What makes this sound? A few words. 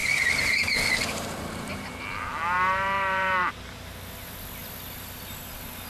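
cow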